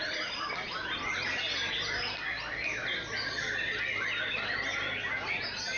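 White-rumped shamas (murai batu) singing: many birds at once in a dense, unbroken tangle of quick whistled phrases.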